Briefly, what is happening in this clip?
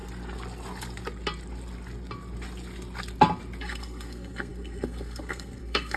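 A pot of rice boils and is stirred with a wooden spoon.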